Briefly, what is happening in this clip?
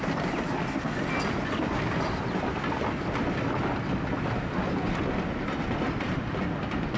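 A steam-hauled train of coaches rolling past, wheels clicking over the rail joints.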